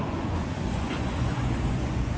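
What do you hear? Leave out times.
City street ambience: road traffic running by.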